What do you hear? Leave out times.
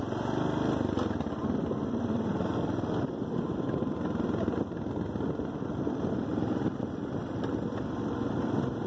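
Four-wheeler (ATV) engine running steadily as it rides along.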